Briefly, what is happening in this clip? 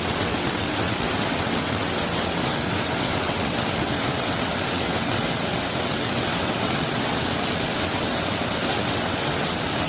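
Waterfall and river rapids rushing: a steady, unbroken noise of falling and flowing water.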